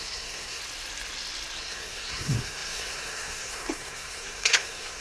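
Sliced sausage, onion and beans frying in a pot, with a steady faint sizzle. A brief low sound comes about halfway, then a click and a sharper double click near the end, like a utensil knocking the pot.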